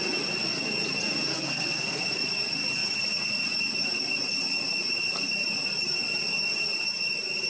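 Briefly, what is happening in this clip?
Steady, high-pitched insect drone over a low background rumble.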